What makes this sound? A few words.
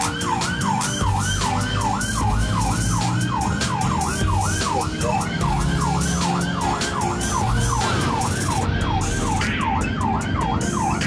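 ambulance siren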